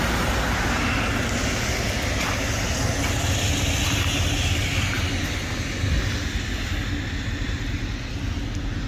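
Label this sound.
vehicle engine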